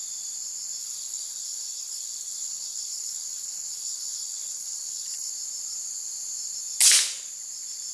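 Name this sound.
air rifle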